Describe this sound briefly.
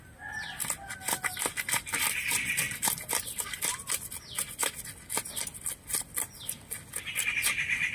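A knife scraping the scales off a raw rohu fish, in quick repeated rasping strokes with scales flicking off. A chicken clucks now and then.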